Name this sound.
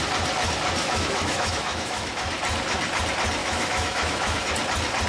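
engine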